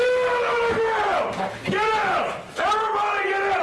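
Loud, strained shouting: three long, high-pitched yells in quick succession.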